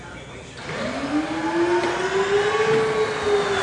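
Beechcraft Duke's landing gear extending during a gear-cycle check: a motor whine starts about a second in, rising in pitch and then easing slightly, and cuts off near the end as the gear comes fully down.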